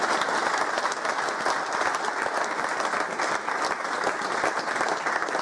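A room full of people applauding: steady clapping of many hands that holds at an even level throughout.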